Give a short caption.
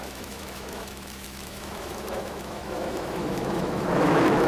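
Jet aircraft engine roar laid over archival film footage.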